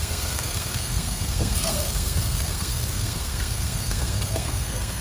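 Marinated chicken sizzling on the hot grates of a gas grill, a steady hiss over a low rumble. About one and a half seconds in, the hiss briefly gets louder as another piece goes down on the grill.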